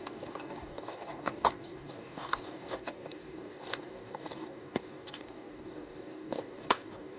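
Scattered light clicks and taps as hands push small servos into their slots in a foam RC plane fuselage and handle the fuselage, the sharpest click about six and a half seconds in. A faint steady hum runs underneath.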